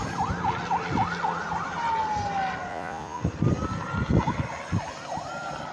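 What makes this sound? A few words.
siren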